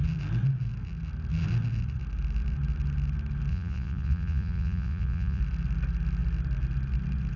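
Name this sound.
car engine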